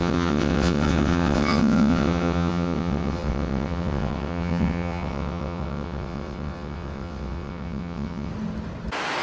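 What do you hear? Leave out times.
A SEPTA Kawasaki-built trolley (light rail car) running along street track with car traffic, its steady hum growing louder as it approaches and passes.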